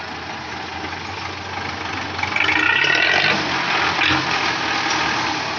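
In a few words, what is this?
tractor engine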